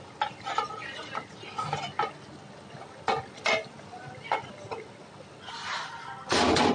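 Steel serving spoon clinking and scraping against an aluminium cooking pot and a steel plate while curry is ladled out, a few sharp clinks spread through, with one much louder clatter near the end.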